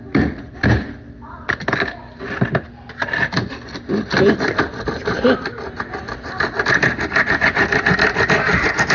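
Sharp blows striking a plastic computer mouse, about two a second, the last about half a second in; then dense, rapid clicking and rattling of the mouse's plastic being worked at and broken apart, thickening over the second half.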